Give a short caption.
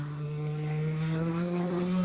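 VW GTI's turbocharged 2.0-litre four-cylinder running loud through a PVC straight-pipe exhaust with a heavy drone.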